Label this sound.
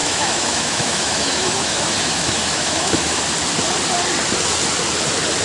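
stream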